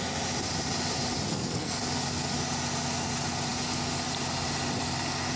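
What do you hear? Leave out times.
Deutz-Fahr Agrotron TTV 7250 tractor's diesel engine running steadily under load while it pulls tillage harrows through the soil, a constant engine drone under a steady hiss.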